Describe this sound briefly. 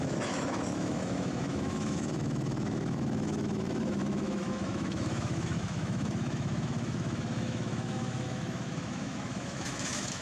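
Caterpillar 320D hydraulic excavator's six-cylinder diesel engine working under hydraulic load as it digs and swings, a steady loud drone that rises and falls a little.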